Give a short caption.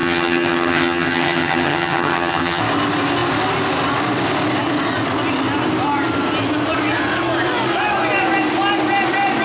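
A pack of dirt-track modified race cars running at speed, their engines loud and continuous.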